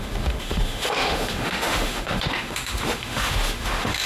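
Irregular metallic clinks and knocks of hand tools working on the shifter of a T5 manual transmission.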